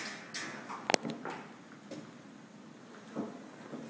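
Wooden cabinet section of a TV unit being turned on Reversica rotating hardware: a few knocks and clicks, the sharpest about a second in, and a softer thump about three and a half seconds in.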